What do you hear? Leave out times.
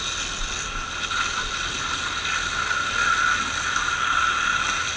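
Fire engine tanker running at the scene with its pump working to supply a hose line.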